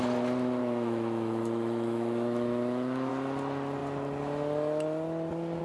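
1990s Nissan Hardbody pickup's engine held at high revs during a one-wheel peel on gravel, one rear wheel spinning as the truck pulls away. The engine note is loud and steady, its pitch climbing slowly over several seconds.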